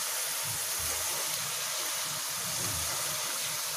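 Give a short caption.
Potato slices deep-frying in hot oil, a steady sizzle of moisture still bubbling out of them: while the bubbling goes on, the chips are not yet crisp.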